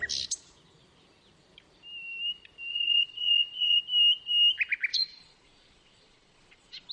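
Songbird calling: a clear high note repeated about three times a second for nearly three seconds, followed by a few quick chirps and, near the end, a short rising chirp.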